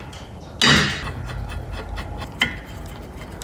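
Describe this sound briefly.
Cordless drill-driver driving screws in several short runs that spin up and stop.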